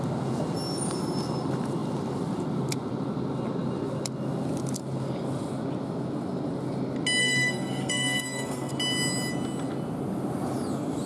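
Siemens Desiro Class 450 electric multiple unit standing at the platform with a steady hum. About seven and a half seconds in, its door warning beeper sounds three short times in quick succession as a passenger opens a door with the push button.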